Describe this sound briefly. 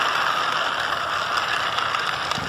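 HO-scale model freight train rolling past on the track.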